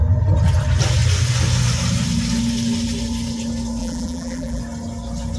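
An AC sump pump switches on abruptly, powered from a 12-volt battery through an inverter, and runs drawing about 470 watts, with water rushing as it pumps out the pit. A steady hum joins about two seconds in.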